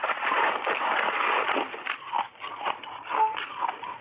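Metal spoon scraping and digging into crunchy refrozen ice in a plastic tub. It gives a dense gritty scraping for about two seconds, then sparser clicks and crackles as a block is prised loose and lifted out.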